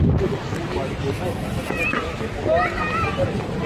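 Indistinct voices of people talking outdoors, with a short gust of wind buffeting the microphone right at the start.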